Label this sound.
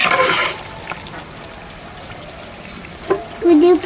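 cooking pot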